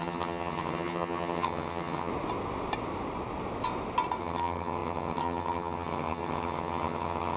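Steady rush of heavy surf breaking on lava rock, with a small bell on the fishing rod tinkling in several short jingles, most of them in the middle of the stretch.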